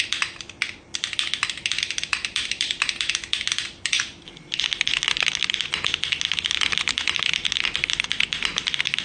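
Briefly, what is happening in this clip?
Steady, fast typing on a TechBear TB80 custom mechanical keyboard built with no foam, pads under the switches and a silicone case: a continuous clatter of key clicks.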